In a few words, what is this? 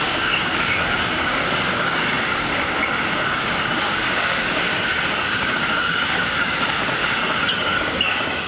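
freight train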